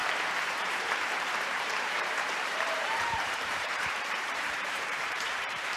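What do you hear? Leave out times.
Large lecture-hall audience applauding.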